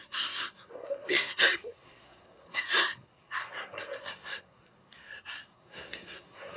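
A frightened woman breathing quickly, with short shaky gasps, a few each second.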